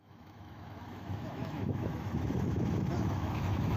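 Low, steady rumble of a river ferry's engines heard from the open vehicle deck, fading in over the first two seconds.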